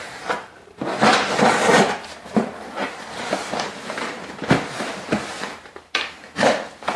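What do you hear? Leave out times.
A cardboard shipping box being cut open with a knife and its flaps pulled about: short, irregular scrapes and rustles of blade and cardboard.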